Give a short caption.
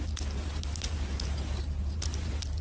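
Chipmunk crunching food held in its paws.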